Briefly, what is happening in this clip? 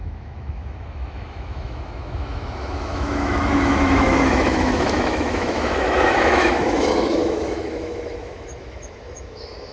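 COASTER commuter train of bi-level coaches passing at speed.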